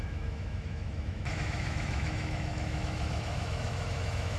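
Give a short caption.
Big-rig diesel engine idling with a steady low rumble.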